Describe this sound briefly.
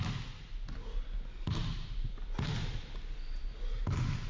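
A basketball bouncing on a hardwood gym floor.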